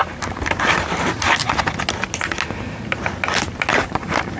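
Camera handling noise: an irregular run of clicks, knocks and rustles as the camera is grabbed and turned around by hand, with clothing brushing against it.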